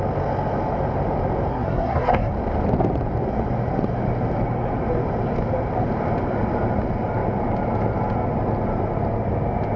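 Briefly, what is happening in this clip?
Cessna 172's piston engine and propeller running steadily, throttled back during the landing flare, with wind noise, heard from inside the cabin.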